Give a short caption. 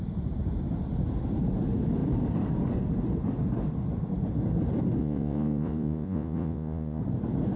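R68A subway cars accelerating out of the station, their traction motors howling over the heavy rumble of the wheels.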